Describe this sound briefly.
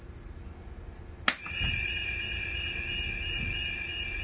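Trawler's crew call alarm sounded from the 'All areas' push button, calling the crew to muster.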